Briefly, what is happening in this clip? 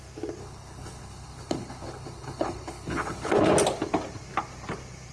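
Scattered metal clinks and knocks from a socket wrench on a long extension in a car engine's spark plug well, with parts being handled under the bonnet.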